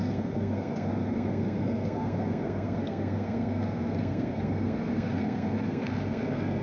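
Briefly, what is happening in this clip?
Steady low hum of the ice cream shop's machinery, an even drone with no change in level.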